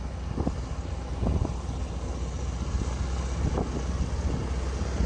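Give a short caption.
Kubota DC-60 rice combine harvester's diesel engine and threshing machinery running steadily under load as it cuts rice. The drone holds even, with a few short knocks scattered through it.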